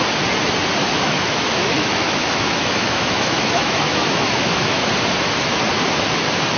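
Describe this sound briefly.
Churning whitewater below a waterfall: a steady, even rush of water.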